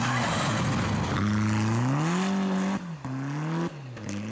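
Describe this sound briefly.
Rally car engines on snowy stages, revving up and dropping back again and again as the cars shift and lift through the corners.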